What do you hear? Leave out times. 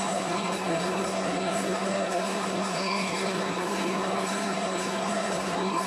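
YC1650-5C flexographic printing press running.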